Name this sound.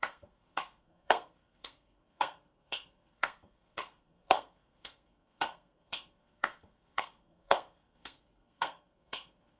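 hand clap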